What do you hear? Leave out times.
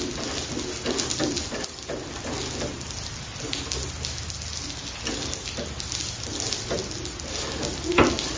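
Steady hiss of rain falling, with scattered faint clicks from a ratchet wrench tightening an engine-mount bolt.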